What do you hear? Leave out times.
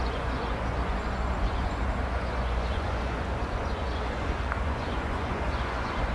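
Airbus A319 airliner's jet engines at low taxi thrust as it rolls slowly after landing: a steady rumble and hiss.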